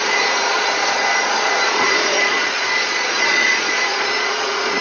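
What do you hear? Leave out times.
Handheld electric heat gun running continuously, its fan blowing hot air with a steady high whine as it shrinks plastic shrink-wrap film around a gift basket.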